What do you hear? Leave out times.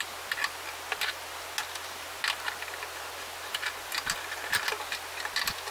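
Light clicks and taps of small metal parts being handled at the rear of a mini lathe's spindle as the adjustable spindle stop is fitted.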